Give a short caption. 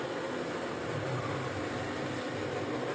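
Workshop machinery running steadily with a low hum, broken off briefly a few times, with occasional sharp metal clicks and knocks.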